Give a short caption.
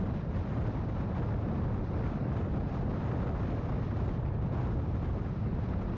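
Steady, loud wind buffeting the microphone of a camera on a moving bicycle, a low rumble that continues with no breaks.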